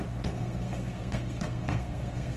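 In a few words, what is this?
bicycle tyre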